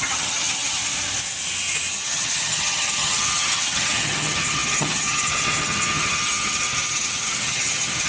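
Steady machine noise: a low running hum under a loud, even hiss, with a faint steady tone for a few seconds in the middle.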